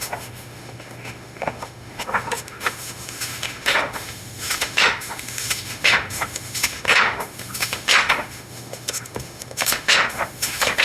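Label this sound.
book pages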